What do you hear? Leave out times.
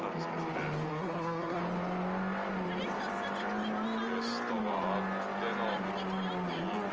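Honda Integra Type R DC2's four-cylinder VTEC engine heard from inside the cabin, running hard on a gravel rally stage, its pitch dropping and climbing again several times with gear changes and throttle. Sharp ticks of loose gravel hitting the car come through now and then.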